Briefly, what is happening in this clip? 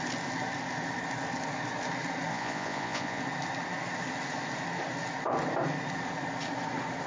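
Oat and chia pancake batter sizzling steadily in a hot buttered frying pan.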